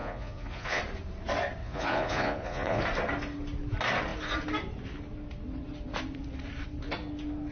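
A series of sharp knocks and light metallic clatters from handling the steel scaffolding and its fittings, the loudest about four seconds in. A faint steady hum comes in about halfway through.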